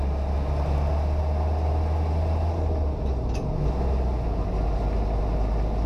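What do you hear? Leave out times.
Land Rover 88's engine running under way, with a loud, steady low drone and road noise. The engine note changes several times.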